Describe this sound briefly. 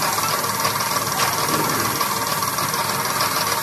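Compressed-air paint spray gun with a suction-feed cup hissing steadily as it sprays paint.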